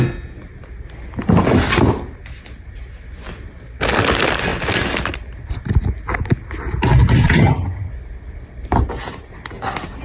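Plastic bags crinkling and rustling in several short spells as things are rummaged through in a plastic storage drawer, with a few light knocks.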